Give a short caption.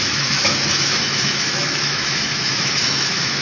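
Automatic drinking-straw counting and wrapping machine running: a steady hiss with a low hum beneath and no distinct rhythm.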